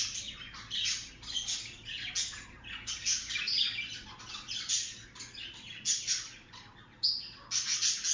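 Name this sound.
budgerigar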